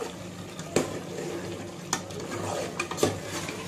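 A metal ladle stirring thick chicken korma masala in a metal pot, knocking against the pot's side about three times, over the low sizzle of the masala frying.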